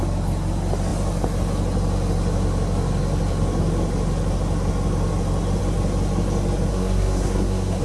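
BMW Alpina B10 V8S (E39) 4.8-litre V8 idling steadily.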